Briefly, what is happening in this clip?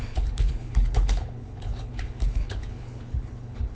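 Typing on a computer keyboard: quick runs of keystrokes broken by short pauses, over a low steady hum.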